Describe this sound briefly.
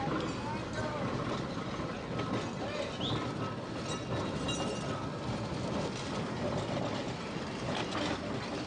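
Electric interurban railcar of the Hershey Electric Railway running along the track: a steady rumble of wheels on rail with occasional clicks.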